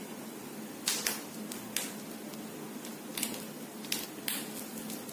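Scattered light clicks and taps from hands folding and pressing a stuffed paratha dough into a parcel on a marble rolling board, over faint room noise.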